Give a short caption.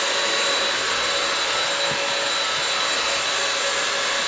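Bissell CrossWave 1785A wet-dry vacuum mop running on a hardwood floor, a steady motor whine.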